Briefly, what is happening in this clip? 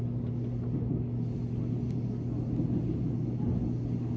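Seoul Subway Line 1 electric train running steadily at speed on the track.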